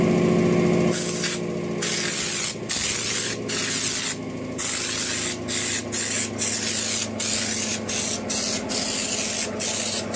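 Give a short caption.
Compressed-air undercoating spray gun spraying textured bed-liner coating.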